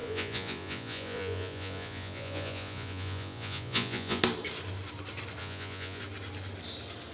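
Flour being sifted in a sieve shaken over a bowl: a scratchy rustle with scattered ticks and taps, and a few louder knocks about four seconds in.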